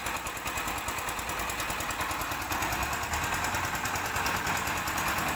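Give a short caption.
Diesel engine of a new concrete mixer running steadily with a fast, even clatter, turning the empty drum.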